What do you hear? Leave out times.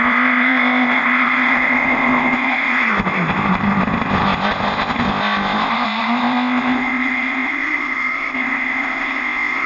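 Radical SR4 race car's engine under hard driving, its pitch climbing on the straights and falling as it slows for corners.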